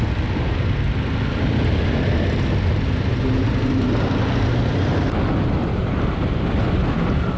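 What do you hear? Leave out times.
Honda CRF300L Rally motorcycle engine running while being ridden, its note rising and falling with the throttle, over road and wind noise. The sound changes abruptly several times as separate riding clips follow one another.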